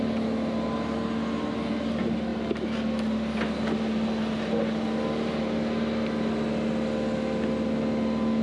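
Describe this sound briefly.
Tracked excavator's diesel engine running steadily close by while its bucket backfills soil into a drain-tile trench, with scattered knocks of falling dirt and clods.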